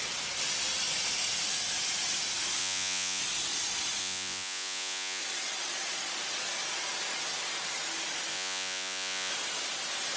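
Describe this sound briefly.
Steady, loud mechanical hiss of running factory machinery.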